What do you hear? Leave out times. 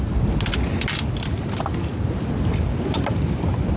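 Sticks being chopped into small pieces for firewood.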